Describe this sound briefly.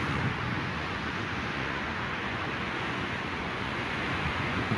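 Heavy ocean surf breaking on a rocky shore: a continuous rush of churning water.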